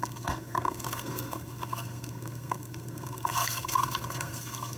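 Hard plastic parts of a doll stand, a clear rod and a round white base, clicking and scraping against each other as the rod is worked into the base. There is one sharp click about half a second in, then a few small taps and a brief scrape near the end.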